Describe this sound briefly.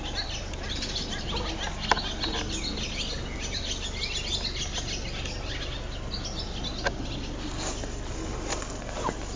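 Small songbirds chirping and singing.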